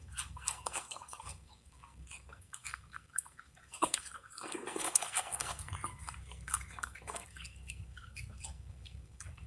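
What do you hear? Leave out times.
Raccoons chewing and crunching food, faint.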